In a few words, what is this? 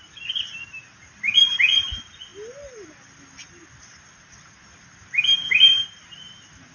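bird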